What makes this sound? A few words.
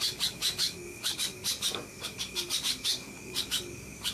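bulbul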